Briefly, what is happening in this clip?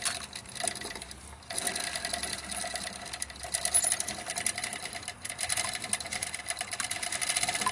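Manual chain hoist being worked: fast, continuous ratchet clicking with the load chain rattling through it as it moves the hanging engine.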